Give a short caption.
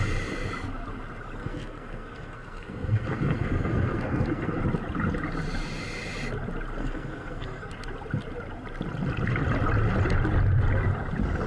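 Scuba diver breathing through a regulator underwater. Short hissing inhalations, several in all, alternate with longer rushes of exhaled bubbles.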